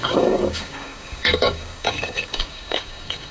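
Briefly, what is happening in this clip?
Wooden spoon scooping and tapping against glass jars as they are filled, with jars knocked down on a wooden table: a scatter of irregular clicks and knocks.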